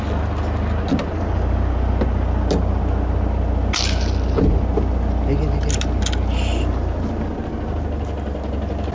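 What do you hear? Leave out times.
Vehicle engine idling steadily, with scattered sharp clicks and knocks over it.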